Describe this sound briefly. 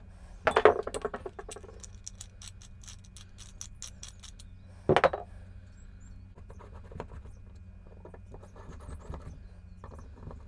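Steel parts of a four-jaw self-centring lathe chuck being handled and assembled: small clinks, scrapes and rattles of the jaws, chuck key and screwdriver.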